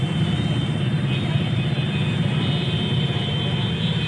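Many scooter and motorcycle engines running together in a large crowd of bikes, a loud, steady mass of engine noise.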